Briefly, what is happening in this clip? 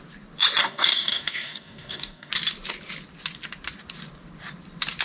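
Intermittent metallic clinks and clicks.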